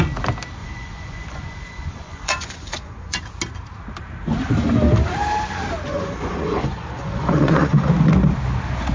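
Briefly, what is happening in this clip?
Metal wheelchair ramp of a taxi conversion being unlatched and unfolded: a series of sharp metal clacks and clunks.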